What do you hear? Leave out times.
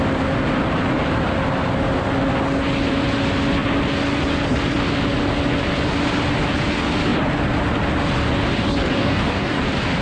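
Inline-four sport motorcycle engine pulling at a steady high speed under loud, rushing wind noise. The engine note climbs slowly for most of the stretch.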